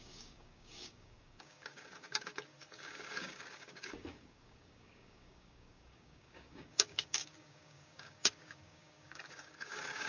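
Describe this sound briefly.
Handling noises on a steel Adrian helmet.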